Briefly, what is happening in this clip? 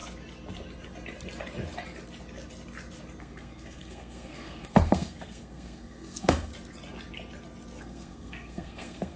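Dog chewing and licking a whole raw chicken: wet smacking and clicking mouth sounds.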